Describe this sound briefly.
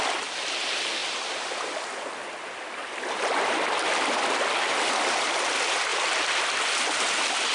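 Ocean surf breaking and washing up a beach, a steady rush of water that swells and eases in long surges.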